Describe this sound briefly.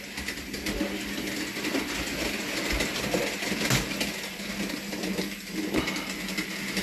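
Bachmann model diesel locomotive (Rusty) running along the track with a short goods train: a steady electric motor hum with a rattling whirr of wheels on rail.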